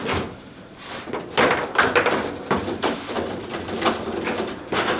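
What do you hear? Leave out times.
Table-football play: the hard ball struck by the plastic figures and rebounding off the table walls, with rods sliding and knocking against the table, in irregular bursts of sharp clacks.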